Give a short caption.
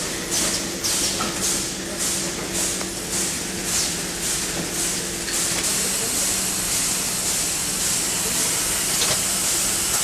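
Bottle case-packing machine running.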